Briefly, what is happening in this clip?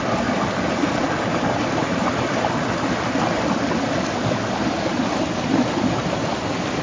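Mountain valley stream flowing, a steady, even rush of water.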